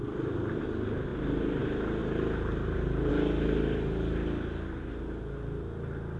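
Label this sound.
vehicle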